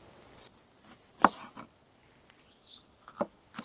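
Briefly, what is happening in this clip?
A few sharp knocks at irregular intervals.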